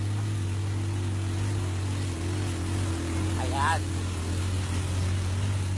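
Small motorcycle engine running steadily at a constant speed while riding, a loud, even low drone.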